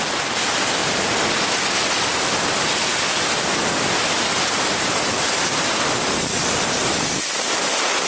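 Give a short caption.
Steam locomotive hissing steam steadily.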